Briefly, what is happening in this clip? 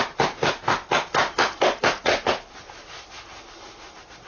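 Self-massage of the lower back by hand over a shirt.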